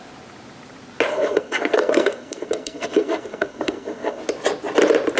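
Plastic shape-sorter blocks knocking and clattering against the toy's plastic lid and bin as a toddler handles them: a quick irregular run of clicks and knocks that begins about a second in.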